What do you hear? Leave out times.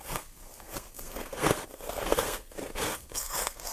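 Close-miked crunching of a chunk of frosty, pastel-coloured ice being bitten and chewed: a dense run of sharp crunches.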